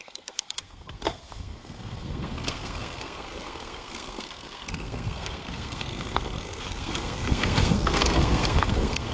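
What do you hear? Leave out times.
Mountain bike riding a trail: tyre noise over the dirt and the bike's rattle, with wind on the camera microphone, swelling and easing with speed.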